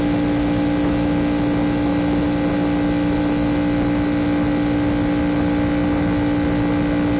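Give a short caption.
Craftsman air compressor running with a strong steady hum as its motor and pump fill the tank, the gauge climbing past 110 psi.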